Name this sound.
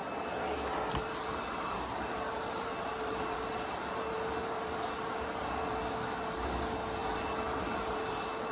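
vacuum cleaner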